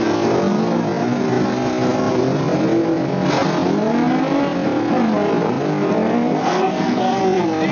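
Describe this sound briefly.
Several race-car engines revving up and down as the cars pass on a wet track, their pitches rising and falling against one another.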